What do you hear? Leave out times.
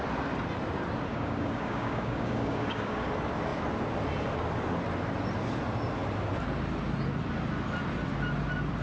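City street traffic: engines and tyres of passing cars and a minibus.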